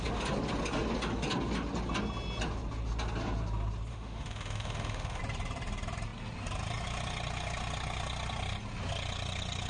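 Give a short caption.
Diesel engines of a Swaraj 744 FE tractor and a JCB 3DX backhoe loader running steadily close by during mud loading, with a few faint knocks.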